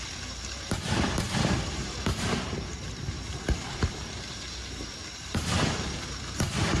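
Fireworks shells bursting: about eight sharp bangs at irregular intervals, the louder ones followed by a low rolling rumble.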